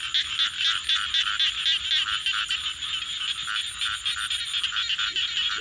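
A chorus of frogs croaking in a fast, even run of about four calls a second, loudest over the first two seconds. A steady high-pitched trill runs above them.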